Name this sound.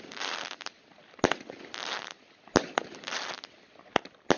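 firework cake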